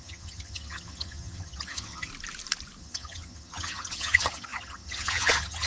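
Hands groping through shallow muddy water, with small trickles and drips, then louder splashing over the last two seconds.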